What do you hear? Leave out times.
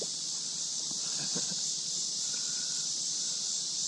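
Steady high-pitched drone of summer insects, unbroken throughout.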